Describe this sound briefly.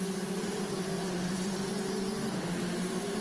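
Racing karts out on the track.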